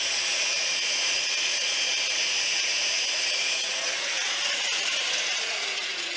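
Angle grinder with a thin cut-off wheel cutting through a rusted steel body-mount bolt, a steady high-pitched grinding whine. A lower tone in the sound sinks near the end.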